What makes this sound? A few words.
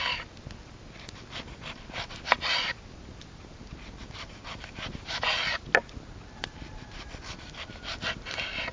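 knife cutting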